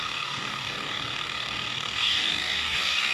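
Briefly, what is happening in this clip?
Parkside PWSA 20-Li C3 cordless angle grinder running free with no load after a few sharp clicks of its switch.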